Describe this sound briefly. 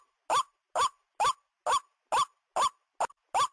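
White-breasted waterhen's call, played as a lure.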